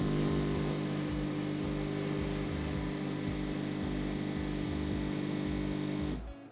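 Siemens EQ500 fully automatic coffee machine running mid-way through a latte macchiato cycle: a steady motor hum with a hiss over it, cutting off about six seconds in.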